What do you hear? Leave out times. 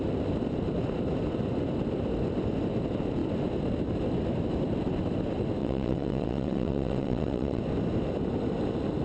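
Touring motorcycle cruising at a steady road speed, heard from on the bike: a loud, even rush of wind on the microphone mixed with engine and road noise, unchanging throughout.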